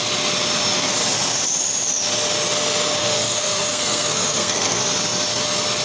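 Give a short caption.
Fakir Darky Comfort 2-in-1 800-watt corded stick vacuum running steadily as it sucks crumbs up from a rug: a constant rushing noise with a steady whine.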